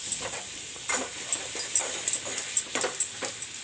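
Steel spoon scraping and clicking against a steel pan as it stirs a thick, sticky amla candy mixture, in irregular strokes with many sharp clicks.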